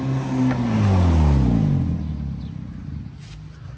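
Toyota Aqua hybrid hatchback driving past close by. Its engine note drops in pitch as it goes by, about a second in, then fades away down the street.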